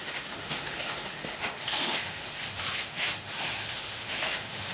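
Irregular light knocks, scuffs and rustles of an electric unicycle being handled and moved, with footsteps shuffling on a leaf-strewn floor.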